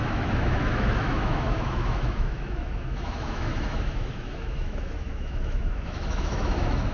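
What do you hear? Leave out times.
Street traffic: a steady low rumble of cars.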